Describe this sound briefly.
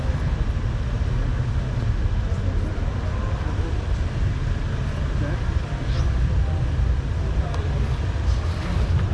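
Steady low rumble of outdoor urban background noise, the kind made by road traffic, with no distinct events.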